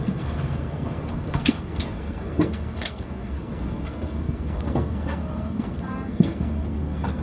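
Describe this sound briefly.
Steady low rumble of a Boeing 747-8 airliner cabin at the gate, with faint passenger voices in the background and scattered clicks and knocks.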